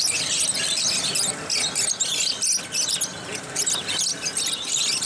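A cage full of lovebirds (Fischer's and masked) chattering at once: a dense, unbroken stream of shrill, high-pitched chirps and screeches.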